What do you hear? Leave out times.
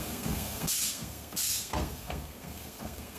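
Treadmill belt and motor running with a steady hiss and low hum, under regular footfalls of running shoes landing on the moving belt.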